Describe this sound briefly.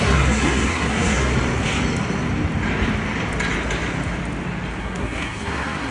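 City street traffic: cars and other motor vehicles passing, a steady hum of engines and tyres.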